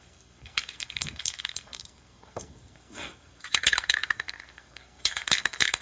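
Aero Comex acrylic spray-paint cans handled at a table and shaken: the mixing ball rattles inside in two bouts of rapid clicks, the first about four seconds in and a longer one near the end, after a few softer knocks of cans being picked up.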